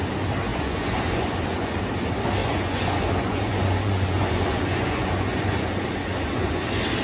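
E235 series 1000 electric commuter train moving along the platform: steady running noise of wheels on rail and traction motors, with a low hum.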